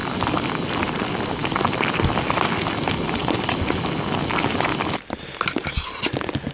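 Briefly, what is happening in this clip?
Pot of wonton noodles boiling on a camp stove: a steady hiss with scattered small pops and clicks.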